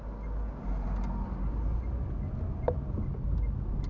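Car driving, heard from inside the cabin: a steady low engine and road rumble that picks up a little about a second in, with a sharp click near the end.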